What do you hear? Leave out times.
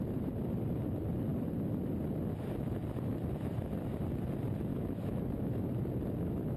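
Flex-wing microlight in flight: the steady drone of its engine mixed with heavy wind rush over the microphone.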